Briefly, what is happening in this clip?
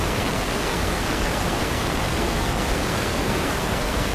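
Steady, even hiss of a microphone's background noise, with no distinct events.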